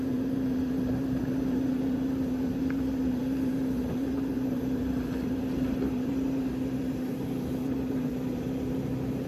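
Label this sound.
backhoe engine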